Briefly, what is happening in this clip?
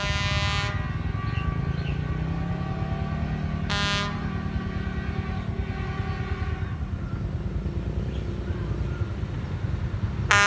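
Horn of an approaching rail maintenance vehicle.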